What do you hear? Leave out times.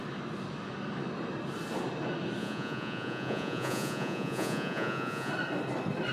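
R142 subway train pulling into an underground station, its rumble growing louder as it nears.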